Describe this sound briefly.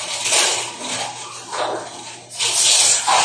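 Whispering: irregular bursts of soft, hissy breath sound with no clear voiced tone.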